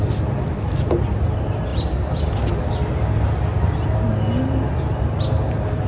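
Steady high-pitched insect chorus, with a low steady hum underneath.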